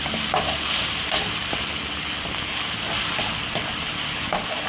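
Chopped vegetables sizzling in a frying pan over medium heat, a steady hiss broken by a few sharp clicks and smaller ticks.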